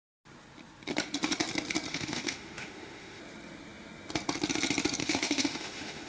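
Foil wrapper of a chocolate egg crinkling as it is handled, in two bursts of rapid crackles of about a second and a half each, starting about a second in and again about four and a half seconds in.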